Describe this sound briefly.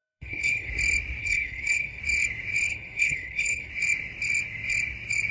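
A brief loud pitched sound.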